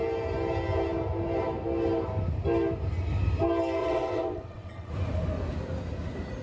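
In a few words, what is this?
train horn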